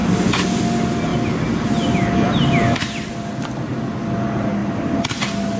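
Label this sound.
Roman candle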